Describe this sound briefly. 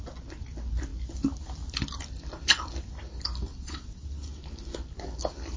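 Close-miked eating of barbecued pork ribs: wet chewing and biting with irregular sharp mouth clicks and smacks, a few louder than the rest, and meat being torn from the bone by hand. A low steady hum sits underneath.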